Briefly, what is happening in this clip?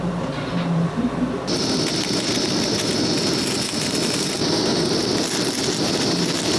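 Handheld cooking blowtorch flame hissing steadily as it sears slices of salmon on a cast-iron plate for aburi-style sushi.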